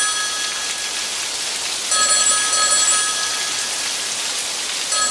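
Steady rain-like hiss, with a bell-like ringing of several high pitches that sounds at even spacing about every three seconds, each ring lasting about a second.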